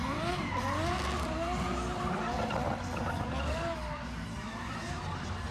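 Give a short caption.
Drift car sliding, its engine revving up again and again over the screech of the tyres.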